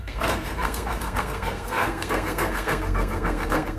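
Plastic transfer applicator rubbing in quick repeated strokes over an IOD transfer sheet on a deeply grooved pine board, edge-on to press the transfer into the grooves.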